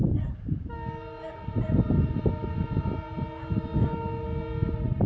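Horn of an approaching class 661 diesel freight locomotive sounding one long multi-tone chord. The blast starts about half a second in and holds steady for about four seconds before cutting off. Gusting wind buffets the microphone throughout.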